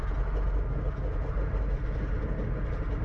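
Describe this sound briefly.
Steady wind noise buffeting the microphone of an action camera on a moving bicycle, a constant rush with a heavy low rumble.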